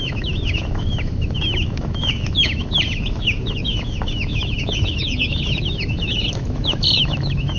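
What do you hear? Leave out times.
A flock of baby chicks peeping: a constant stream of short, high chirps from many birds at once.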